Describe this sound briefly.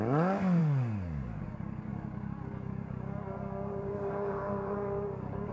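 Kawasaki Z800 inline-four engine revved through an SC-Project GP-M2 aftermarket exhaust.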